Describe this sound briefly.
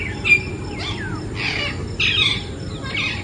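Small birds chirping.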